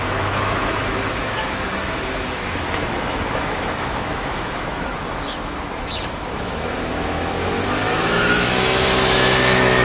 Berlin: Vermessungspunkt Maybachufer / Bürknerstraße - Klangvermessung Kreuzkölln ::: 10.08.2010 ::: 09:07